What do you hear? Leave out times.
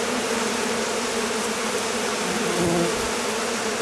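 Dense, steady buzzing of a honeybee colony massed at the hive entrance as it swarms, a many-winged hum.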